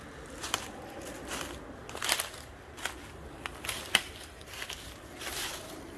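Footsteps crunching through dry fallen leaves and twigs, an uneven run of crackles and snaps with a few sharper cracks.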